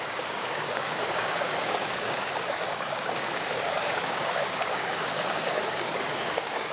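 A bicycle's tyres cutting through shallow floodwater on a paved road: a steady splashing rush of water.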